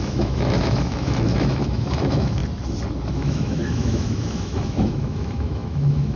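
Running noise of a JR East 115 series electric train heard from inside its driving cab: a steady rumble of wheels on rails, with a few short knocks over the track.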